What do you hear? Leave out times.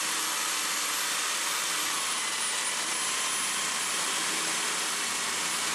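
Electric drill motor spinning an end mill in an ER20 collet milling fixture, cutting a slot in aluminium bar: a steady high-pitched whine with the hiss of the cut.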